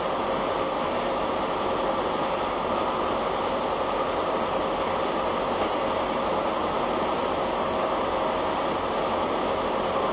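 Semi truck's diesel engine idling: a steady, unbroken drone with a constant hum.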